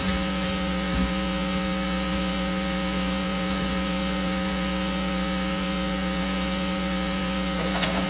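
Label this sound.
mains hum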